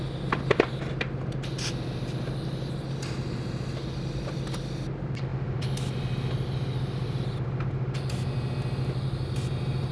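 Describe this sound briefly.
Steady low mechanical hum.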